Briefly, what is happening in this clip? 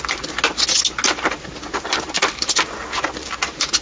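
Plastic planner cover and pages being pulled off and fitted onto the metal binding discs of a disc-bound planner: a run of small clicks, snaps and rustles.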